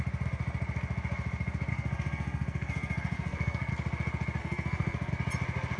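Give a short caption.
Gravely Professional two-wheel tractor's 13.5 Robin-Subaru engine running steadily, with a steady high whine above the engine note.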